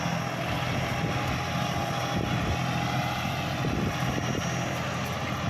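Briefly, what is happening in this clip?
John Deere tractor's diesel engine running steadily under load while it pulls a mouldboard plough through the soil.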